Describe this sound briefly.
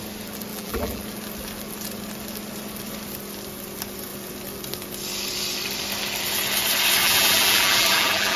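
Hamburg steaks sizzling in a frying pan.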